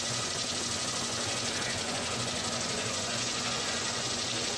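Lockheed Martin Samarai monowing micro air vehicle in flight: a steady mechanical buzz with a low hum.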